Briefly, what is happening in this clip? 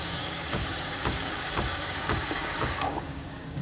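Breville Barista Express steam wand purging into the air.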